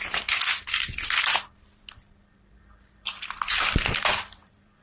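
Paper rustling as a notebook page is turned over, in two bursts a couple of seconds apart, with a soft thump about four seconds in as the page settles.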